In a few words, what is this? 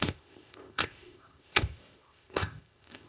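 slime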